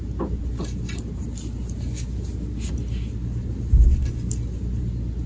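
Knitting needles clicking and scraping lightly as stitches are worked, with scattered small ticks and yarn rustle. A single soft low thump comes a little past halfway.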